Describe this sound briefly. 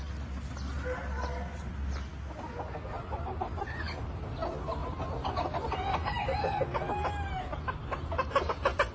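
Cochin bantam chickens clucking and calling, with a rooster crowing.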